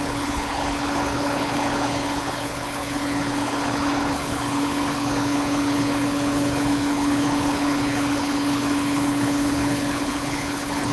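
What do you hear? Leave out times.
Vacuum cleaner motor running steadily: a constant hum with a strong low tone over an even rushing of air, unbroken throughout.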